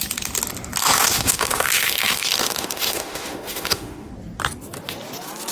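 A Pokémon card booster pack's foil wrapper being torn open and crinkled by hand. The crackling is loudest from about a half to two and a half seconds in, then fades to light rustling.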